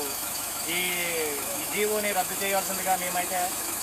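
A man's voice speaking, over an engine idling steadily in the background.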